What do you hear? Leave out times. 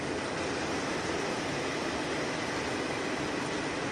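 Heavy tropical downpour: rain falling steadily on foliage and ground, an even, unbroken hiss.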